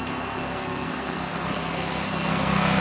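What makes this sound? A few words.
vehicle engine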